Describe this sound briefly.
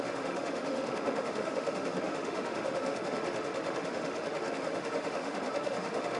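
Brother Luminaire embroidery machine stitching out a quilting pattern: a steady, rapid needle clatter with a thin steady whine under it.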